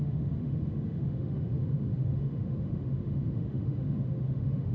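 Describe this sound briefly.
Steady in-flight cabin drone of a Boeing 737-900 heard from a window seat over the wing: its CFM56-7B turbofan engines and airflow make an even low rumble, with faint steady whines above it.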